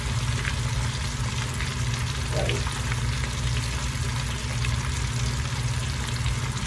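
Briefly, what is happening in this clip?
Pork ribs frying in hot oil: a steady sizzle with a few faint pops, over a steady low hum.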